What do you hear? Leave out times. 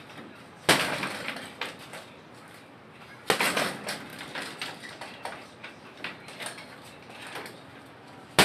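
Boxing gloves punching a hanging heavy bag.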